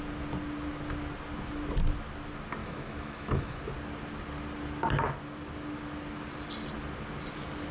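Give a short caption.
Metal tools and chainsaw parts clinking and knocking during hand disassembly of a STIHL 015L chainsaw.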